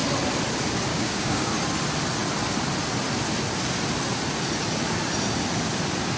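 Steady, even rushing noise of an indoor shopping mall's ambience, with no distinct events.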